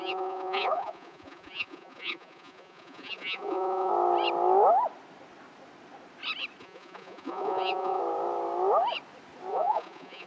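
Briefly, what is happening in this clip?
Hyena calling.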